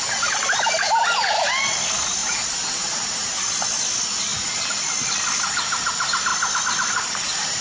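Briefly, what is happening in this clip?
Steady high insect drone with a regular pulsing tone, under birds calling.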